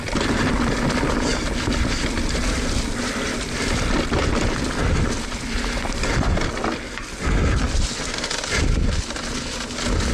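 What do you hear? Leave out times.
Mountain bike riding fast down a dirt flow trail: tyres rolling on dirt and wind rushing over the microphone, with scattered heavy thuds from the bike hitting bumps and landings.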